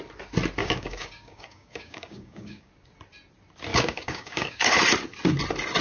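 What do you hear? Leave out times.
A small cardboard product box being handled and opened by hand: scattered taps and light rustles.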